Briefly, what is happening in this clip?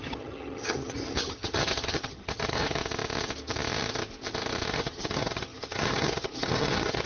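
MIG welding arc run with the wire feed speed set too low.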